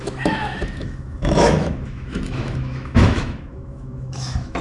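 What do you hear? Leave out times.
Hand-held windshield installation tool levering a rubber gasket around a flat safety-glass pane: irregular knocks, taps and short rubbing scrapes as the rubber is pulled away so the glass settles into its channel.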